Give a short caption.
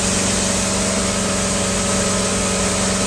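Motorboat engine running at a steady speed under the load of a towed tube, with a constant rush of wind and churning wake over it.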